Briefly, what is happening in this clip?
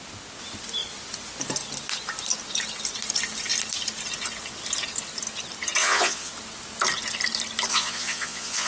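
Hand-made pour-over coffee preparation.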